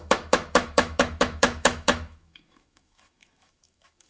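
A hard, stale biscuit rapped about ten times in quick succession on a hard surface, roughly four knocks a second, each a sharp knock with a short ring, then it stops about two seconds in; the wooden knocking shows how hard the old biscuit has gone.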